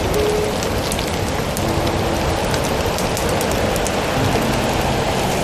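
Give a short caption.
Wood fire in a stove crackling, with scattered sharp pops over a steady rain-like hiss.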